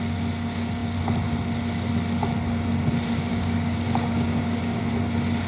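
Steady low electrical hum with light hiss, with a few faint short ticks.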